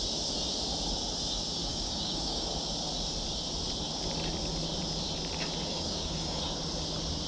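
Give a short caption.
Steady chorus of insects, a dense high-pitched buzz that goes on without a break.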